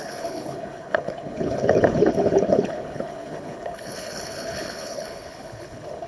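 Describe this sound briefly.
Scuba diver breathing through a regulator underwater.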